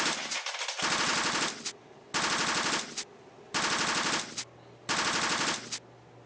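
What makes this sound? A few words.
gunfire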